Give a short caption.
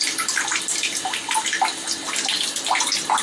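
Water running and splashing into a bathtub.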